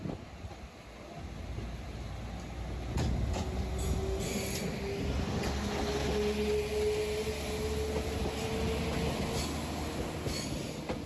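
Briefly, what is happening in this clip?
Transport for Wales diesel multiple unit pulling out of the platform. A low rumble of engine and wheels runs throughout, with a whine that rises slowly in pitch as the train gathers speed.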